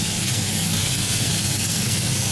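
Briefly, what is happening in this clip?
Steady low hum throughout.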